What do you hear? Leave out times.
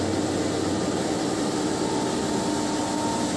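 Carpet spin-dryer drum spinning at speed, a steady mechanical drone with a hum, as rinse water is fed in to flush foam and dirty water out of the washed carpet.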